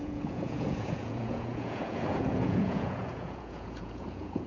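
Sea waves washing against a rocky shoreline, a surge swelling to its loudest about halfway through, with wind buffeting the microphone.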